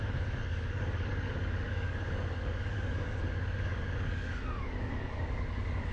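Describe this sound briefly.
Motorcycle engine and exhaust running while riding.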